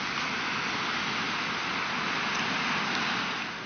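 Steady, even hiss of sea surf washing on the shore, easing slightly near the end.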